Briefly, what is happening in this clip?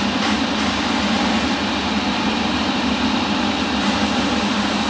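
Steady hiss of a Harder & Steenbeck Infinity CR Plus airbrush spraying paint, over a continuous machine hum.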